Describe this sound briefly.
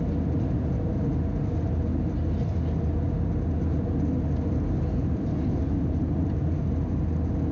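Steady cabin noise of an Airbus A320 in flight, heard inside the cabin: a low, even drone of the engines and the rush of air past the fuselage.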